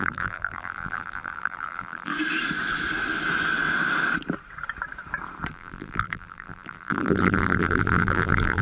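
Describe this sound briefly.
Scuba diver breathing through a regulator.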